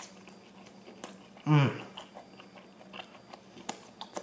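Close-up chewing of a mouthful of sauce-soaked fried tofu, with soft wet mouth clicks, and a short hummed "mmm" of enjoyment about two seconds in.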